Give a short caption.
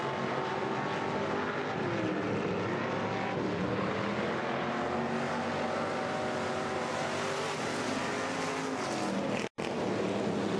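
A pack of dirt-track hobby stock race cars running flat out, several engine notes overlapping and rising and falling as the cars go around the oval.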